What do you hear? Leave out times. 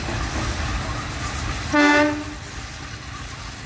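Train horn sounding four chord-like blasts.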